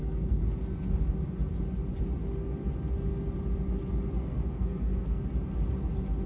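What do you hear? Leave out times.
Airbus A320-232 cabin noise on the ground after landing: a continuous low rumble of the aircraft rolling over the tarmac, with a steady hum held throughout.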